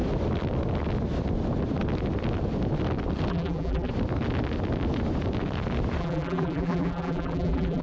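Wind buffeting the microphone of a camera on a motorcycle riding along the road: a steady rush, with a short dip about eight seconds in.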